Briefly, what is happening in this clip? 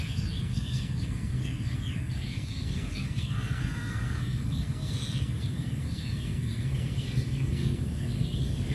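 Mixed outdoor birdsong: many small birds chirping throughout.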